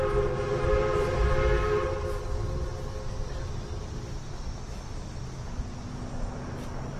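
Multi-chime steam whistle blowing a held chord that dies away about two and a half to three and a half seconds in, over the low rumble of engines running.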